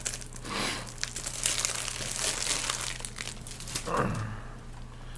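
Plastic packaging crinkling and crackling as Blu-ray cases and their wrapping are handled, strongest from about a half to three and a half seconds in.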